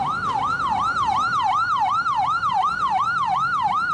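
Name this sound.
ambulance siren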